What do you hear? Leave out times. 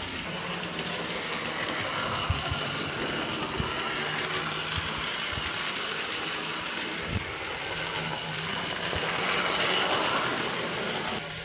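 Hornby model train running round the layout: its small electric motor whirring and the wheels rattling along the track. It gets louder and quieter as the train passes, with a few sharp clicks along the way.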